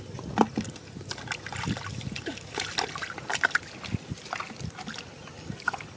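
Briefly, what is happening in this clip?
Small irregular splashes and sloshing in shallow muddy water.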